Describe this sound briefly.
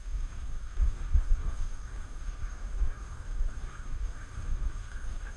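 Wind buffeting the microphone of a camera riding on a galloping Arabian horse, with the uneven low thudding of the gallop underneath.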